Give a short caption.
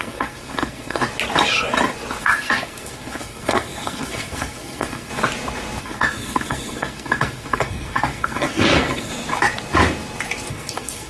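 A Russian Toy Terrier puppy gnawing on a long chew stick: irregular crunches and clicks of teeth on the stick.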